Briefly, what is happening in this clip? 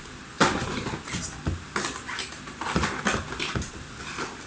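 A cardboard product box being handled and opened by hand.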